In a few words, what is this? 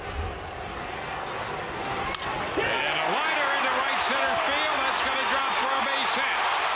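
baseball bat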